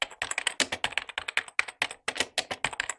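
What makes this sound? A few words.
keyboard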